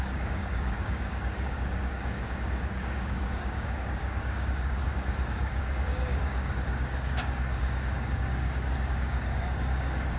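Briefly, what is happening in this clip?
Mobile crane's diesel engine running at a steady low drone as the crane lowers a suspended rooftop AC unit onto a trailer.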